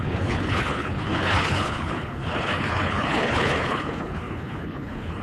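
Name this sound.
wind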